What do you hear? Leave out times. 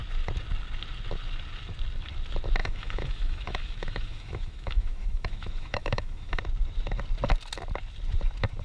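Mountain bike rolling fast down a dirt trail, heard from a handlebar-mounted camera: a steady rumble of tyres on dirt and wind, with the bike clattering and rattling over bumps.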